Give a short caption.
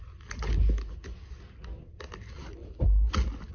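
Homemade slime squeezed and pressed by hand right up close: irregular sticky clicks and pops, with low handling thumps.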